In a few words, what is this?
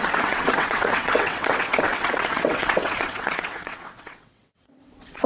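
crowd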